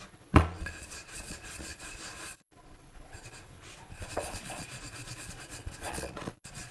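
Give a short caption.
Rolling pin rolling out dough on a rolling board: a faint, continuous back-and-forth rubbing, with a few light knocks.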